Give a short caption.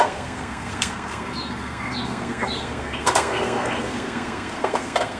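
Scattered clanks and knocks of a sheet-steel truck-bed panel being handled and positioned on a metal workbench.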